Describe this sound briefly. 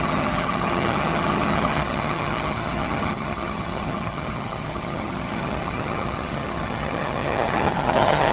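Class 37 diesel locomotive running steadily as it passes slowly at the head of a train of loaded ballast wagons.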